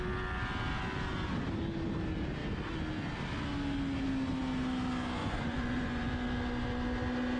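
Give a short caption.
Kawasaki ZX-10R inline-four engine at full racing speed.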